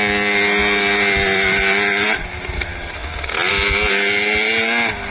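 Small 50cc two-stroke dirt bike engine revved high and held at a steady pitch for about two and a half seconds, then dropping off. About a second later it rises again, holds, and drops off once more.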